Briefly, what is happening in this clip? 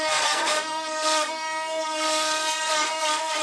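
Cordless oscillating multi-tool running at a steady buzzing pitch, its blade cutting between a wooden 1x3 strip and drywall.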